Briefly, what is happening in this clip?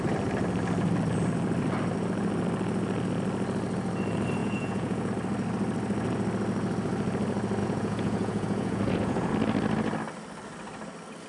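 Vertical milling machine running.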